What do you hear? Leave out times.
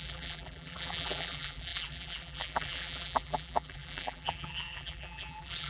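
Chickens foraging in dry leaf litter: irregular rustling and scratching, with a few short, soft clucks now and then.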